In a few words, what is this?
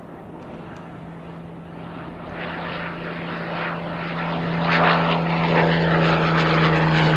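aircraft engine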